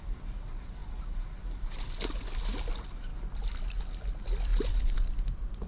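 A hooked bass splashing and thrashing at the surface beside a boat as it is reeled in, with water sloshing over a steady low rumble and a few brief knocks.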